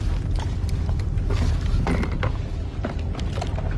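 Scattered clicks and knocks of fishing tackle being handled on a kayak, over a steady low wind rumble on the microphone.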